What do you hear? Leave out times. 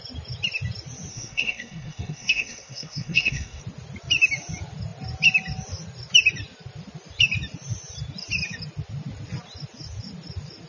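Outdoor pond-side ambience: a steady high insect drone.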